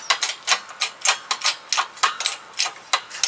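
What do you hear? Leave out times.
Hydraulic shop press being pumped by hand as it pushes a new wheel bearing into a steering spindle.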